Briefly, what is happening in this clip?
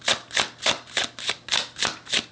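A tarot deck being shuffled by hand.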